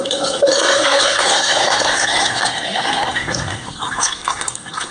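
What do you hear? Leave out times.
Water poured from a plastic pitcher into a plastic measuring jug.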